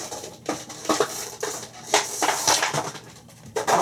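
Stiff plastic toy packaging crackling and clicking in irregular bursts as a small figure is worked out of it by hand.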